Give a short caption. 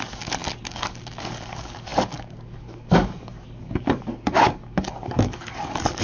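Foil trading-card pack wrapper crinkling and a cardboard box and cards being handled: irregular rustles, crackles and sharp clicks.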